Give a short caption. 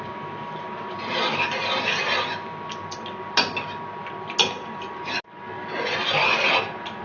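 A metal ladle stirs and scoops soup in a steel kadai. It scrapes along the pan and clinks sharply several times against the pan and a glass bowl, over a faint steady hum.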